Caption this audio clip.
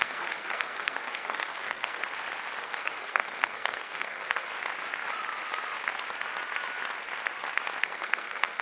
Enthusiastic audience cheering at the end of a show, recorded in a medium sized theatre hall located in Rueil-Malmaison (suburb of Paris, France).
Recorded in November 2022 with a Centrance MixerFace R4R and PivoMic PM1 in AB position.
Fade in/out applied in Audacity.